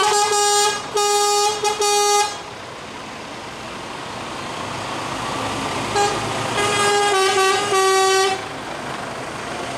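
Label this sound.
truck horn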